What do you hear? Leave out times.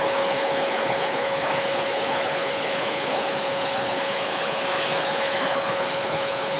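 Stihl SE 33 wet and dry vacuum cleaner's 1400-watt motor running, a steady whine over a rush of air through the hose and floor nozzle.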